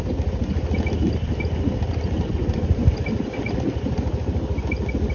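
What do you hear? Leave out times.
Motorcycle running at low speed over a cobblestone road.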